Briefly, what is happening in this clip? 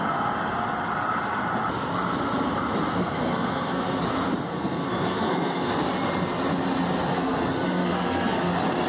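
Electric metro train pulling into the station platform.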